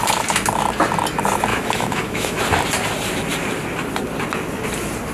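A man biting into and chewing a sandwich of panko-breaded fried snapper on a toasted bun with lettuce: soft crunching and mouth noises, with one sharp click about four and a half seconds in.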